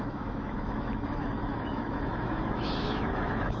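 Coach's diesel engine running steadily, growing a little louder toward the end.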